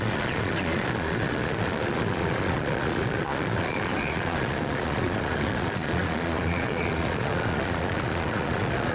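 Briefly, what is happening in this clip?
Steady traffic noise of cars and SUVs driving slowly along the street, with some voices of people nearby.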